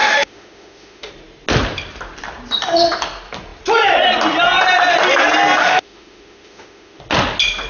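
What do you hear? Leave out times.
Table tennis rallies: the celluloid ball clicks sharply back and forth off bats and table. Each rally ends in a loud burst of shouting voices. Abrupt cuts to near silence fall between the rallies.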